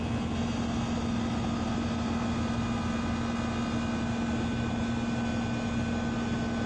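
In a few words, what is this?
air conditioner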